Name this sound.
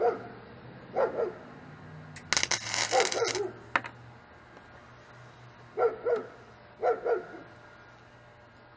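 welder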